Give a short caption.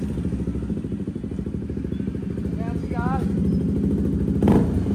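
KTM RC motorcycle engine running: first a steady idle.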